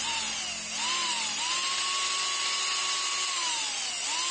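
Small 12-volt brushed DC motor from a cordless drill spinning up unloaded on 12 volts with a high whine and a steady brush hiss. Its pitch dips and climbs twice in the first second and a half, holds steady, then slows and spins back up near the end.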